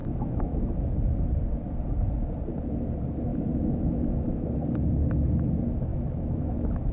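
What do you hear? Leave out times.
Underwater sound picked up by a snorkeler's camera in its waterproof housing: a loud low rumble of moving water that swells and fades, with scattered faint crackling clicks.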